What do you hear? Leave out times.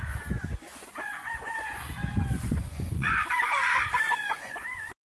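Several gamefowl roosters crowing, one after another and overlapping.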